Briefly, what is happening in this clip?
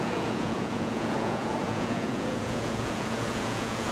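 New York City Subway train running through the station, its wheels squealing and clicking over the rail joints.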